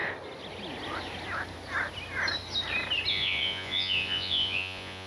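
Songbird singing: a few quick downward-sweeping notes, then a run of short high whistled notes stepping down in pitch, over a steady low hum.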